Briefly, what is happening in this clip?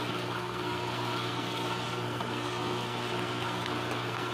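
Drill press running with a steady motor hum as its bit bores into a wooden block.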